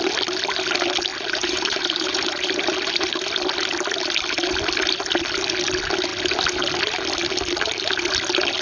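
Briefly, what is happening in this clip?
A thin stream of water from a carved stone spout falling into a stone basin of standing water, splashing and trickling steadily.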